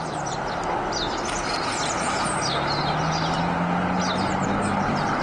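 Outdoor ambience: small birds chirping faintly and repeatedly, with short high chirps scattered throughout, over a steady background hiss. A faint low hum grows a little stronger about halfway through.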